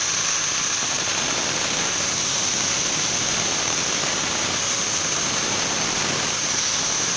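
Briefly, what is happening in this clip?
Electric angle grinder running.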